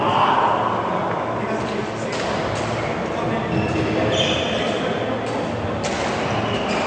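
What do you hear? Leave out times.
Badminton rallying in a sports hall: irregular sharp racket strikes on a shuttlecock and short squeaks of shoes on the court floor, echoing in the large hall.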